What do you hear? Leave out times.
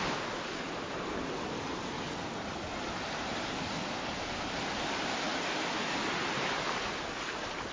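Small ocean waves breaking and washing over the shallows in a steady rush of surf.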